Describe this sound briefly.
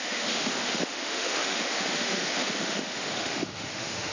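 North Sea surf washing onto a sandy beach: a steady, dense rushing noise with wind on the microphone. The sound drops abruptly several times, as at cuts between shots.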